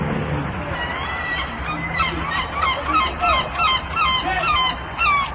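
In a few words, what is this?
seagull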